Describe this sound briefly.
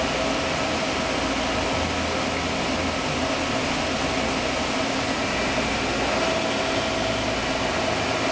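Mitsubishi FX20 wire EDM with its water system running: a steady wash of water and machine hum.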